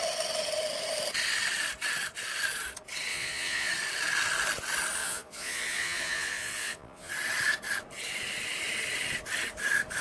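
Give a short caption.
A turning tool cutting into a large wood blank spinning on a lathe: a continuous rasping hiss of shavings being peeled off, broken again and again by brief pauses as the tool lifts off the wood. Many passes carry a faint whine that slides down in pitch.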